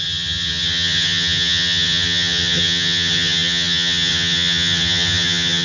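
A steady high-pitched drone of insects, fading in over the first second, with a low rumble underneath.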